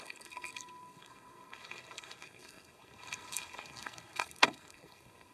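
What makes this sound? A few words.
fish splashing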